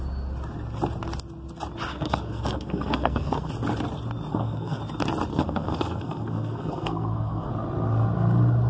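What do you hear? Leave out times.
Glossy pages of a paper sales catalog being handled and turned, with crinkling, rustling and scraping paper noises and scattered sharp clicks.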